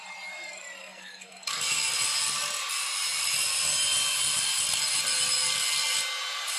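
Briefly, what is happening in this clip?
Handheld angle grinder grinding the curved edge of a thick steel bracket plate: a steady, high-pitched hiss of the disc on metal.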